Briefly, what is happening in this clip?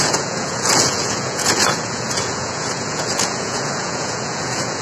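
Dry bamboo leaves and stalks rustling and crackling as someone moves through a bamboo thicket, in short spells.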